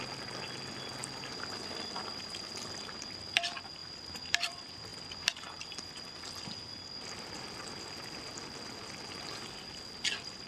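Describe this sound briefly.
Cassava leaves in a coconut-milk sauce bubbling in an aluminium wok.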